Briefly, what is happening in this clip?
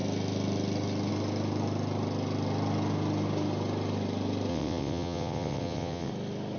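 Honda walk-behind rotary lawn mower's small four-stroke engine running steadily while cutting grass.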